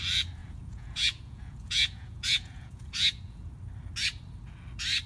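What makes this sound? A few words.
bird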